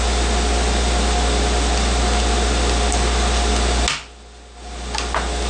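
Steady low background hum with a faint whine. About three and a half seconds in there is a sharp click and a half-second drop-out, then two small plastic clicks as fingers press the cover of a welding helmet's auto-darkening filter cartridge into place.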